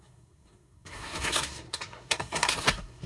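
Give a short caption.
Kitchen sink sounds: tap water running in spells.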